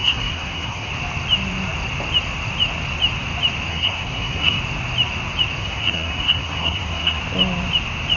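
Insects chirring: a steady high hum with a short, sharp chirp repeating evenly about two or three times a second.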